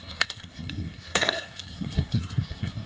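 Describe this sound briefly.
Wet eating sounds close to the microphone: rice and pork curry mixed and eaten by hand, heard as many short, irregular sounds.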